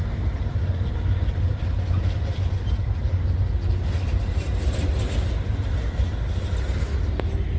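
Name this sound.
freight train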